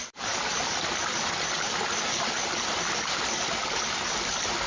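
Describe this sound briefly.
Running stream water, a steady rush, with an insect chirping in a fast run of high-pitched pulses.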